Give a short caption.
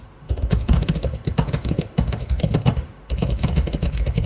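Computer keyboard typing in quick runs of keystrokes.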